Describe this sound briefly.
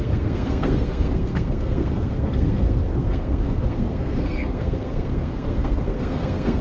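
Steady wind rumble on the microphone with sea and boat noise aboard a small fishing boat, and a few faint clicks.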